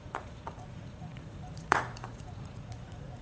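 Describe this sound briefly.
Metal clicks and clinks of a 10 mm wrench on the propeller nut of an OS 46AXII model-aircraft engine as the nut is worked loose. About five separate clicks.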